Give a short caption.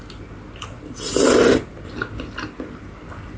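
Close-miked eating of instant ramen.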